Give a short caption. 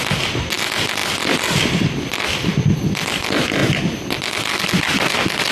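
Firecrackers and fireworks going off across a neighbourhood: a continuous dense crackle of many small pops.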